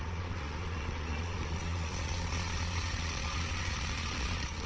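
Eicher tractor's diesel engine running steadily, its deep throb growing a little louder about two seconds in.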